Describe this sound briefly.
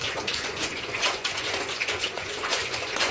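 A group of piglets feeding and moving about a concrete pen: steady snuffling, chewing and scuffling of trotters, heard as many small clicks over a noisy hiss.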